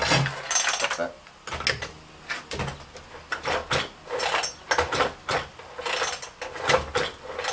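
Easy-start recoil starter of an Alpina chainsaw pulled again and again in short strokes: a series of ratcheting rasps and clicks as the internal spring is wound up, with the engine not running.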